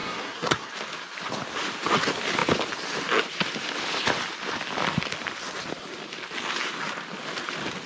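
Snowshoes and trekking poles crunching through deep snow in irregular steps, over a steady rustling hiss from pushing through snow-laden conifer branches.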